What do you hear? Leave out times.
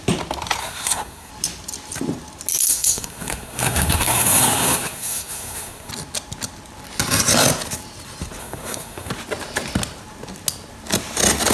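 Packing tape being torn off a cardboard shipping box and the cardboard flaps pulled open, with scraping, crinkling and handling noises.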